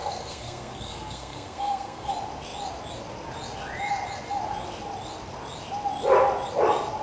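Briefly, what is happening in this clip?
Birds chirping and calling repeatedly, in short calls and high chirps.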